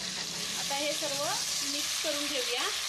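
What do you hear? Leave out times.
Chopped onion and ginger-garlic-chilli paste sizzling steadily in hot oil and butter in an aluminium pot.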